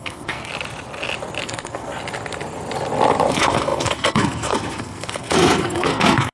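Outdoor background noise with a few sharp knocks and thuds, the loudest about four and five and a half seconds in, followed by a short run of clicks before the sound cuts off abruptly.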